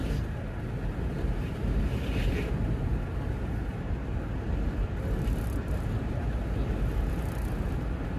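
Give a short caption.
Road noise of a van driving on a highway, heard from inside the cab.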